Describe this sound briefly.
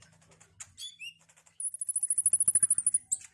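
Male kolibri ninja (sunbird) singing a fast, varied stream of high chirps and twitters.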